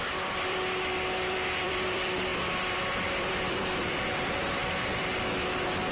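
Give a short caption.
A GWS Stearman RC model biplane's electric motor and propeller running, heard from on board: a steady whine that wanders in pitch over a constant rush of air.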